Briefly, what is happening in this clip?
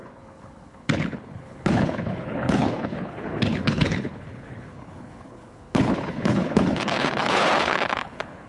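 Great Grizzly Majestic Nights 500-gram firework cake firing its shots one after another.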